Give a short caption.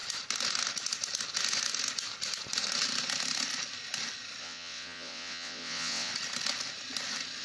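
Battery-powered toy train motor and plastic gearbox running, a dense whirring rattle of fine clicks as the engines pull their train along plastic track.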